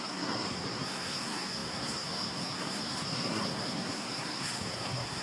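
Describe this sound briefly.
Crickets trilling steadily in a high, continuous chorus over faint outdoor background noise.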